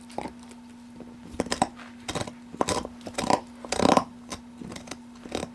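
Blue Heeler gnawing on a large bone: teeth scraping and crunching against it in irregular bursts. The bursts are sparse at first, become more frequent about one and a half seconds in, and are loudest around the middle.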